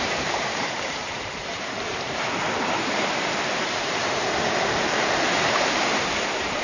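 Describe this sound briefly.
Sea surf breaking and washing up a sandy beach.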